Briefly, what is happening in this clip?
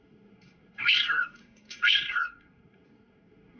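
Pet parrots calling.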